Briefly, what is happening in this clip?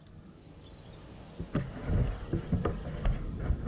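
Mango tree branches and leaves rustling close to the microphone.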